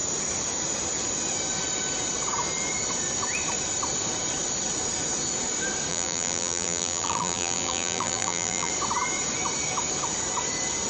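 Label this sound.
insects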